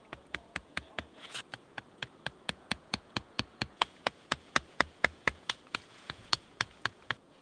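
A hatchet hammering sharpened wooden stakes into the ground to pin down a ground sheet: a fast, even run of knocks, about four a second, that stops shortly before the end.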